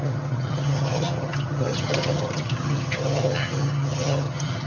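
Wooden spoon stirring thick goulash with white beans in a cast-iron Dutch oven: wet sloshing and squelching with occasional light clicks of the spoon against the pot, over a steady low hum.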